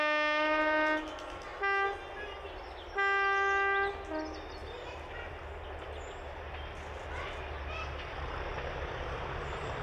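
Diesel freight locomotive's two-tone horn sounding: a brief high note, a long low note, a short high toot, then a longer high blast that drops to the low note as it ends. A low engine rumble then slowly grows louder as the train approaches.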